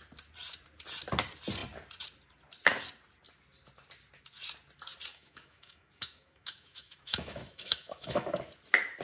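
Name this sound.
rooster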